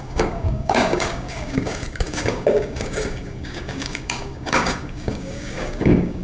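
Scissors snipping through corrugated cardboard: a series of short, separate cuts, each a quiet sharp snip, spread a second or so apart.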